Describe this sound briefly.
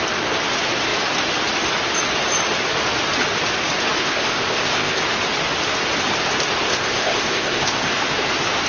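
Steady rain falling: an even hiss with fine ticks of drops.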